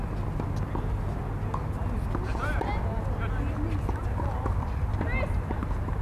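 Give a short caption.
Tennis ball struck by a racket and bouncing on a hard court.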